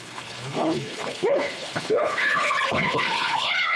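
A young child's high-pitched voice squealing without words, in long wavering cries through the second half.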